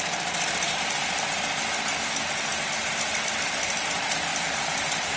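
Heavy-duty compound-feed walking-foot lockstitch sewing machine (Cowboy CB-0618) on its variable-speed servo motor, stitching steadily at speed with a rapid, even rhythm of needle strokes.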